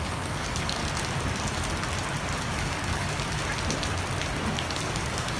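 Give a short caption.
Heavy rain falling steadily on a wooden deck and garden foliage, with water running off the edge of a thatched roof: an even, unbroken hiss dense with the patter of individual drops.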